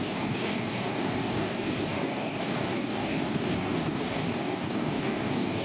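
Muddy floodwater pouring over the crest of a small concrete weir on a rain-swollen stream: a loud, steady, deep rush of water with a hiss above it. The stream is in spate, the water coming right up over the top of the weir.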